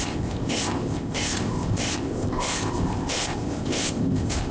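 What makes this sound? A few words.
mandoline slicer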